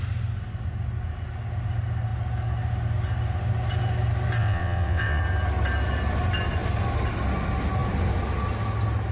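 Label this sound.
train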